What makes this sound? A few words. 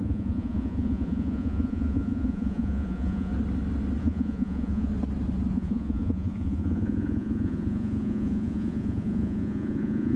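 ATV engine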